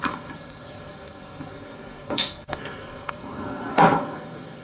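Small plastic clicks from a bottle cap being unscrewed, with a sharper click about two and a half seconds in. About four seconds in comes a single loud knock with a brief ring as a glass measuring jug is set against the table.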